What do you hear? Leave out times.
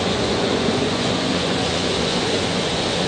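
Steady rushing noise of commercial kitchen ventilation, with a faint low hum under it.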